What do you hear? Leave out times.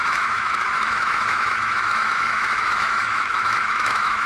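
Quad bike's engine running as it rides along a dirt forest track.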